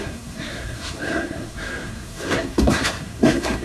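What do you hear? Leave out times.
A woman breathing hard in slow, faint breaths while holding a plank.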